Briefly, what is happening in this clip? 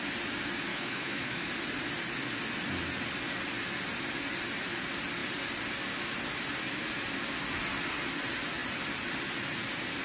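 Hot air welding machine running steadily, its hot air blower giving an even rushing hiss with a thin high whine over it.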